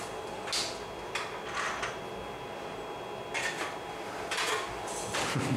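A few short, scattered clicks and rustles of things being handled, in a quiet room.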